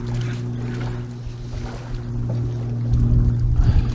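Steady low hum of a bow-mounted electric trolling motor on a bass boat. From about three seconds in, wind buffets the microphone.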